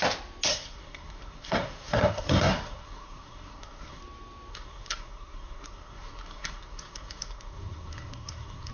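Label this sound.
hand tools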